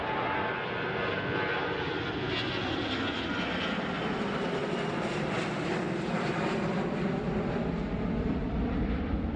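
Airbus A340-300's four CFM56 turbofan engines at takeoff climb power as the airliner passes overhead: a loud, steady jet roar with whining tones that slowly fall in pitch, and a deeper rumble building over the last couple of seconds.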